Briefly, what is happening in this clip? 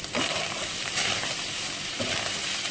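Minced beef and onion sizzling in a frying pan, stirred and scraped with a wooden spatula, with scattered clicks over a steady hiss.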